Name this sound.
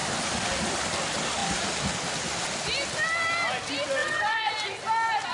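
splashing water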